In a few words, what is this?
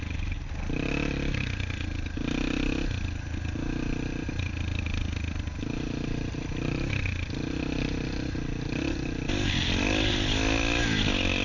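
dirt bike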